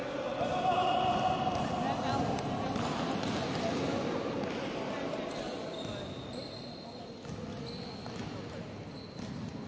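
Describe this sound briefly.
A basketball bouncing on a gym floor during play, with players and spectators calling out over it, echoing in a large sports hall.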